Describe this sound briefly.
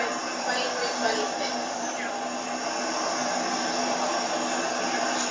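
Indistinct voices of several people talking in an airliner cabin, over a steady hum.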